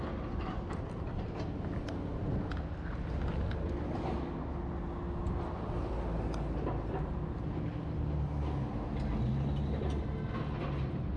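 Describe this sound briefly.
Downtown street traffic: vehicle engines running in a steady deep rumble, with scattered short clicks.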